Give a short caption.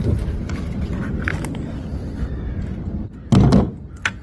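Clicks and knocks from hand-assembling an electric scooter's handlebars and stem with a small hand tool: scattered sharp clicks.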